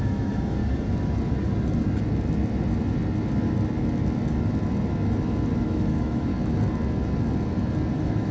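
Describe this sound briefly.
Boeing 737-800's CFM56-7B turbofan engines spooling up to takeoff thrust, heard from inside the cabin.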